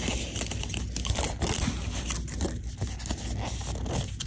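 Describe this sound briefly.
Outer wrapper of an MGA Miniverse capsule ball being torn off by its tear strip, with crinkling.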